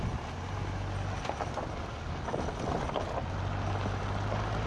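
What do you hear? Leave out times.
Vehicle driving on a gravel road, heard from inside the cab.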